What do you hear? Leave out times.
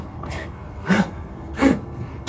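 A person breathing hard after an exercise set.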